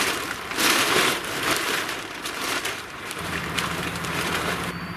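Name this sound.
groundsheet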